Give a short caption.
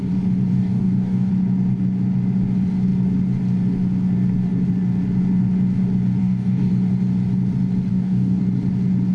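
Drag boat's engine running at a steady, even speed without revving up or down, held easy because the engine is in its break-in period.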